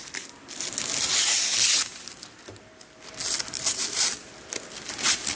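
Clear plastic protective film crinkling and rustling in irregular bursts as it is handled.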